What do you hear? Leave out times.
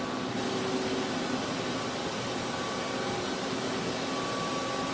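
Tong-Tai Topper TVL-8D CNC vertical lathe, powered up and running with a steady mechanical hum.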